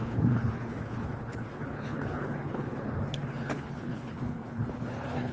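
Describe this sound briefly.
Street traffic.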